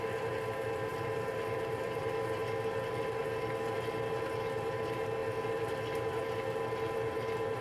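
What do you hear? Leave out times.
Indexable-insert spade drill boring deep into a solid bar turning at 500 RPM in a manual lathe, under flood coolant: a steady cutting and machine drone with a constant tone, mixed with the spatter of coolant thrown off the spinning work.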